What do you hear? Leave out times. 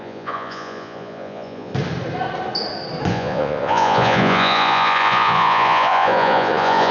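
Live volleyball game sound in a gymnasium: many voices shouting and cheering, with sharp smacks of the ball being hit and landing.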